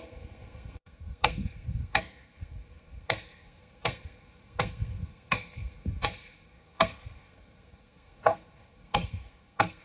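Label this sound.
hammering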